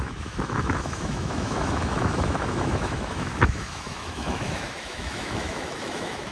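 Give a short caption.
Wind buffeting the microphone over water rushing past the hull of a Bayfield 29 sailboat under sail.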